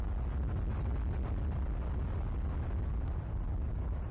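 Strong wind buffeting an outdoor nest-camera microphone as a steady low rumble, with rain falling.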